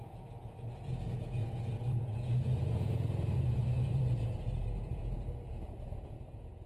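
Dodge Challenger R/T's 440 Magnum big-block V8 running at idle a minute or so after a cold start, its low exhaust burble swelling as the car rolls slowly past and then fading as it pulls away.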